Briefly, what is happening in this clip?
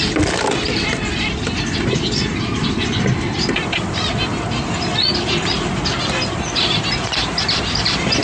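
Caged zebra finches giving rapid, short chirping calls over and over.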